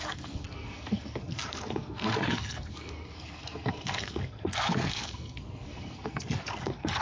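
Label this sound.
rowboat oars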